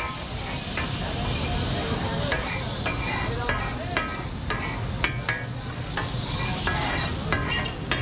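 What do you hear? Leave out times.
Katakat cooking: two steel spatulas chop and scrape goat brain and kidney on a large flat iron griddle, clattering metal on metal over the sizzle of frying.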